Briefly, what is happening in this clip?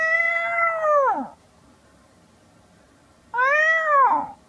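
A tabby kitten and a person imitating a cat trading meows.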